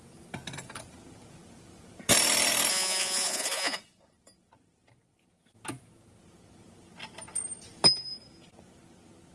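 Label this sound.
impact wrench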